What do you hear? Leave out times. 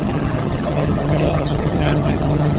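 City street ambience: a steady low rumble of traffic and idling vehicles.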